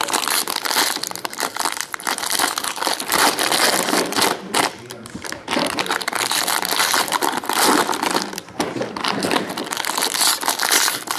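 Foil wrappers of 2016 Bowman Draft Jumbo baseball card packs being torn open and crumpled by hand: a run of crinkling with brief pauses.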